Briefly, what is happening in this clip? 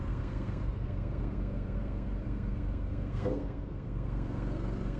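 Heavy truck's diesel engine idling steadily, an even low hum.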